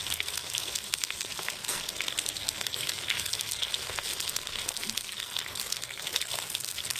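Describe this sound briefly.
Breaded cheese sticks deep-frying in hot oil in a wok: a steady, dense sizzle full of small crackles and pops.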